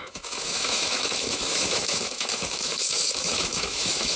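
Crumpled packing paper and a plastic bag rustling and crinkling as a hand rummages through them in a cardboard box, in small irregular crackles.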